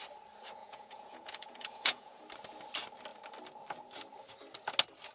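Plastic trim bezel around a Porsche Cayenne's dashboard radio being pried loose with a plastic panel removal tool: a run of small plastic clicks and creaks, with two sharp snaps, one about two seconds in and one near the end, as its clips give. A steady faint hum runs underneath.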